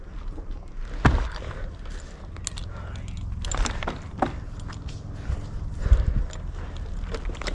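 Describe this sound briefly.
Close handling noise of a tree climber's gear and body against the trunk, heard through a helmet microphone: scattered knocks, clicks and scrapes.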